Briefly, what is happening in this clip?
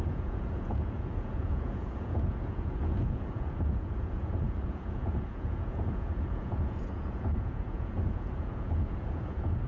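Steady low rumble of a car driving at highway speed: tyre and road noise heard from inside the cabin.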